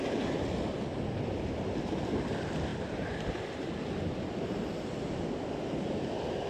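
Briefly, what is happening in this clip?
Ocean surf washing in over shoreline rocks, a continuous rushing wash, with wind buffeting the microphone.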